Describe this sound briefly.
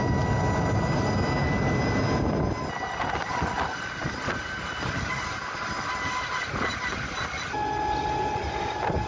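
Renault Twizy's electric drive whining as the small car is driven, the whine drifting up and down in pitch with speed over road and wind noise.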